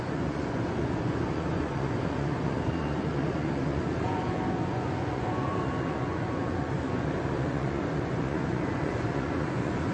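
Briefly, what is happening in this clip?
Steady low rumbling hum of a Montreal metro MR-73 train standing at an underground platform.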